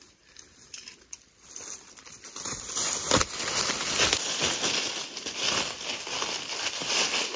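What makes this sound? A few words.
rustling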